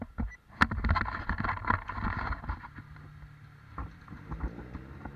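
Pedicab rattling and knocking as it rolls over uneven pavement, with a sharp knock about half a second in. In the second half the rattle eases and a steady low hum of nearby motor traffic comes through.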